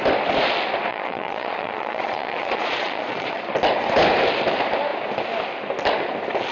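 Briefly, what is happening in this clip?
Massed fireworks, with rockets and firecrackers going off at once.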